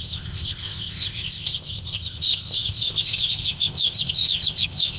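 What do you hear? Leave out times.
Many baby chicks peeping together.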